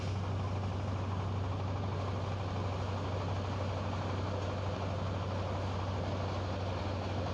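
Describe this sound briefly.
Engine-driven crop threshing machine running steadily as plants are fed into it, a continuous loud drone with a low hum under a dense threshing hiss.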